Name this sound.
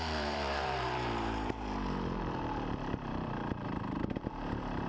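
motorcycle engine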